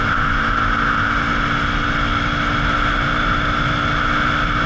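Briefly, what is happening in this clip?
Small motorcycle engine under way.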